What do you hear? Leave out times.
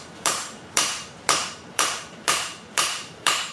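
Hand hammer forging red-hot steel on a mild steel block anvil built from three 2-inch plates welded together, its face a bit work hardened.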